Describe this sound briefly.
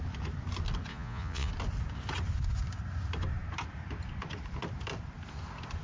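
Scattered plastic clicks and scrapes as a flat-bladed tool pries at the side retaining tabs of a 2000–2006 Chevy Silverado's headlight and dimmer switch unit.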